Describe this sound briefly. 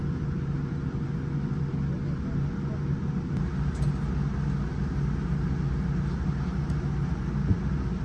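Steady low cabin rumble of a Boeing 787 airliner.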